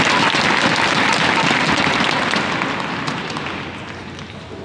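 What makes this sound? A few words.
crowd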